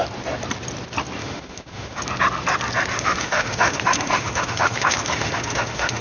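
A dog panting, quick breaths that grow louder about one and a half seconds in.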